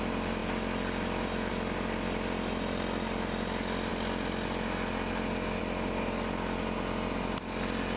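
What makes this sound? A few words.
air compressor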